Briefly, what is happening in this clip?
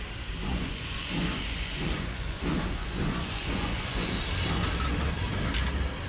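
Passenger coaches rolling past at low speed.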